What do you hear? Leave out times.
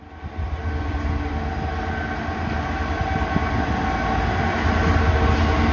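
Freightliner Class 66 diesel locomotive 66553.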